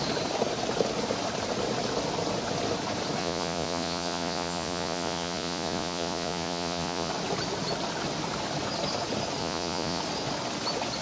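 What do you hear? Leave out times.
Steady outdoor rushing noise.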